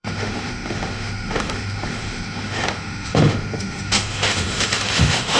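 About half a second of silence, then a steady electrical room hum with scattered light knocks and a louder knock a little past the middle. Toward the end, a quick run of small crackles as a paper towel is pulled and torn from a roll.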